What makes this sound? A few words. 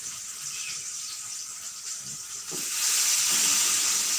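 frying fish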